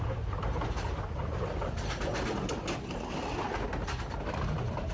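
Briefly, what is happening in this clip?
Train running on the rails, heard from on board: a steady low rumble with irregular clicks and rattles from the wheels and carriage.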